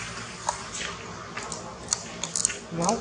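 Steady background hiss with scattered sharp clicks, then a voice starting near the end.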